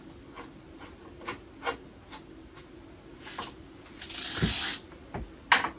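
Hand work on a bicycle: faint light clicks about every half second, a brief rustle a little past three and a half seconds in, and a sharp click just before the end.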